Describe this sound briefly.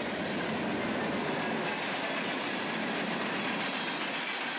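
Norfolk Southern freight train passing close on a curve.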